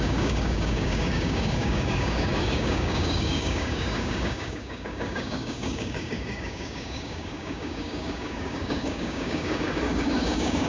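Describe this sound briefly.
Freight train cars (tank cars and covered hoppers) rolling past at close range: a steady rumble of steel wheels on rail with clickety-clack over the rail joints and, at times, a faint high wheel squeal.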